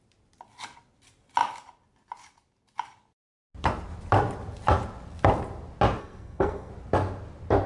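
A few light knife taps on a cutting board. Then, from about four seconds in, steady footsteps on wooden stair treads, roughly two heavy steps a second.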